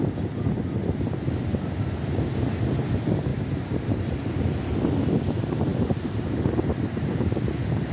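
Sea waves breaking and washing up a sandy beach, with a steady low rumble of wind on the microphone.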